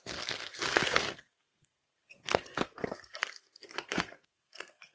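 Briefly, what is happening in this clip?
Plastic packing material (air-cushion columns and a plastic bag) crinkling and crunching as it is handled and lifted out of a cardboard box.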